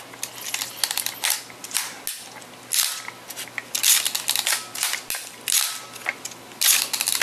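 Nikon FG 35mm SLR being fired and wound over and over: sharp shutter-release clicks, each followed by the ratcheting of the film advance lever, about a dozen clicks in all. This advances the test roll frame by frame.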